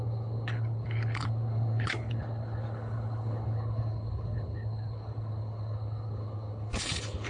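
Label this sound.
suppressed rifle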